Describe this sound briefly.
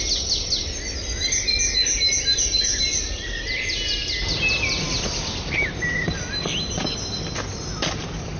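Wild birds singing.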